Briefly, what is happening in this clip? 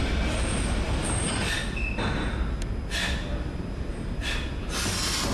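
A 185 kg steel barbell and its bumper plates, just come down onto wooden jerk blocks, ringing and rattling as they settle.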